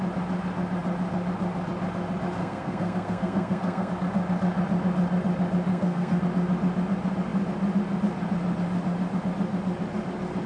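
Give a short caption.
Diesel engine of a standing Thai State Railway passenger train idling with a steady low hum.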